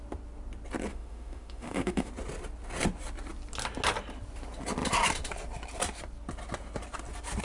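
Scissors cutting the seal on a small cardboard box, with about half a dozen sharp snips and scrapes roughly a second apart. After that come the scratching and rustling of cardboard flaps and packing being pulled open.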